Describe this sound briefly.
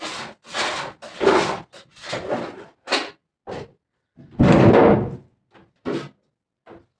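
Hands working inside a large galvanised metal tub.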